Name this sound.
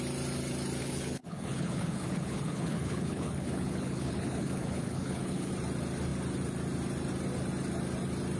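boat engine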